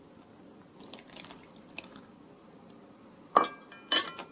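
Water poured from a kettle over a sheet of fried tofu (aburaage) in a plastic colander, trickling and dripping through the mesh as the pour ends, to rinse off the surface oil. Two sharp ringing clinks come near the end.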